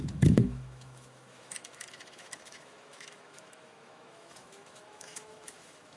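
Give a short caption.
Bridgeport milling machine spindle winding down.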